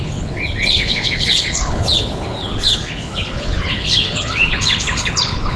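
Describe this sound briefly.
Several songbirds singing and chirping in short, overlapping phrases, with high trills.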